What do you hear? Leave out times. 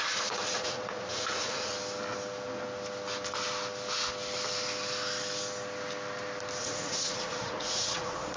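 A sheet of paper being folded by hand: irregular rustles, slides and crinkles as it is moved, flattened and creased.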